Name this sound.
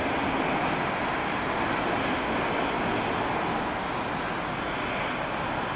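jet airliner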